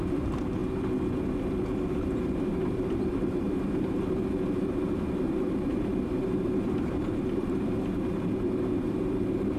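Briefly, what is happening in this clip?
Steady cabin noise inside a Boeing 767-300 taxiing on the ground: its twin jet engines run at low taxi power, giving a low, even hum with a thin steady whine over it.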